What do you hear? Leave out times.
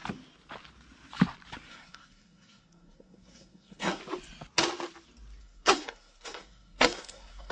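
Footsteps on dry ground strewn with twigs and leaves: an irregular series of crunches and snaps, a few of them sharper and louder knocks.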